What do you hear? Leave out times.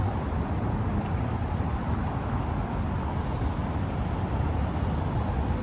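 Steady city road traffic.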